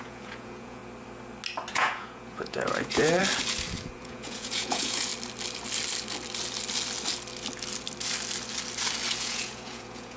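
Thin plastic wrapping crinkling and crackling for several seconds as it is pulled off a bar utensil. Two sharp clicks come a little earlier.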